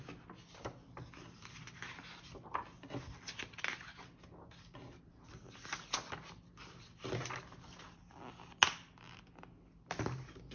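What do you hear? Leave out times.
Paper pages and sticker sheets of a softcover colouring book being handled and turned, making a string of short rustles and swishes.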